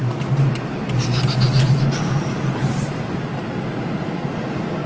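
Car cabin noise while driving slowly over a snow-covered road: a low engine and tyre drone with rubbing and scraping, stronger in the first few seconds. A short run of light clicks comes about one and a half seconds in.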